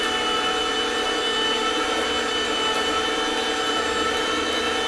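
Comfee juicer's electric motor running steadily as it crushes apples, a constant hum with a few high whining tones layered over it.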